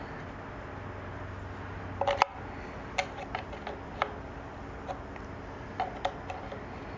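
Scattered light clicks and taps of a wrench and screwdriver working the clutch adjuster screw and lock nut on a motorcycle's primary cover. A sharper cluster of clicks comes about two seconds in, then single clicks every second or so, over a steady low hum.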